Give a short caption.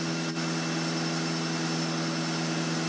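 Tuned Subaru WRX STI's turbocharged flat-four engine running under load on a chassis dyno. Its pitch climbs slowly in long sweeps, with several sudden changes in pitch along the way.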